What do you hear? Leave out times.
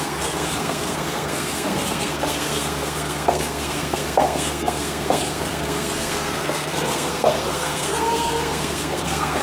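Dry-erase marker writing on a whiteboard.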